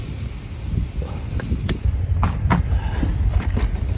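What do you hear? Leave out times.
Open-air ambience over a steady low rumble.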